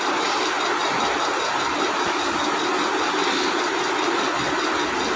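Steady, even background hiss at a low level, with no distinct sound event: the recording's noise floor between spoken lines.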